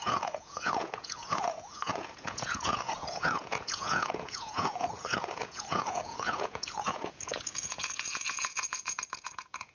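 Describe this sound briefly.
Close-miked crunching and chewing of tiny hard sugar candies, with several spells of the little candies rattling as they are tipped from small glass bottles into the mouth.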